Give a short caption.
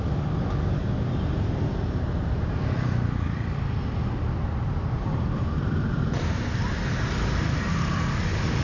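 Steady street traffic noise: vehicle engines running and passing in a continuous rumble.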